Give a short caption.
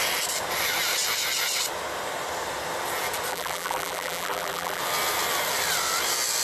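Electric nail drill with a sanding band grinding acrylic nails.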